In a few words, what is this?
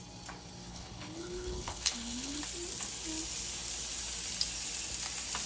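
frying food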